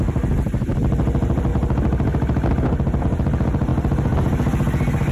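Motor vehicle engine running steadily and loud close by, a rapid even beat over a deep hum.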